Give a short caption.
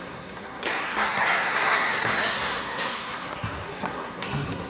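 Table tennis rally: the celluloid ball ticks sharply off the bats and table in a string of separate hits, some with a short ringing ping, echoing in a large sports hall.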